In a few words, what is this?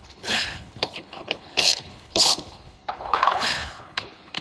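ratchet wrench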